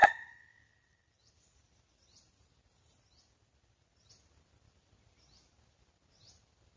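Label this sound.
rooster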